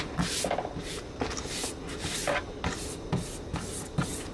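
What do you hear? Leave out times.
Sheets of paper handled and slid on a wooden desk: rustling and light taps.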